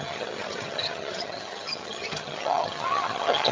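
Live basketball game sound from courtside: a ball bouncing on the hardwood floor over a low arena crowd hum, with scattered short squeaks and a few faint shouts about three seconds in.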